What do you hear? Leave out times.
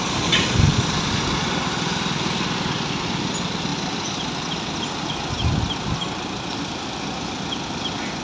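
Street ambience of road traffic: a steady hum of vehicles.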